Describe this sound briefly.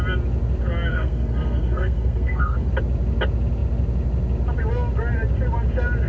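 Cat D11T dozer's diesel engine idling, a steady low drone heard from inside the cab.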